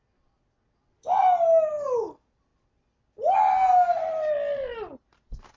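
Two long howls, each holding a steady pitch and then sliding down at the end, followed by a short low thump and a few clicks near the end.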